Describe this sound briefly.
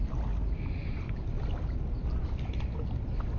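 Riverside outdoor ambience: a steady low rumble.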